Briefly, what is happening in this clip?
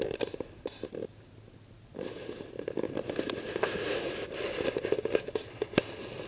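Handling noise on a small handheld camera's microphone.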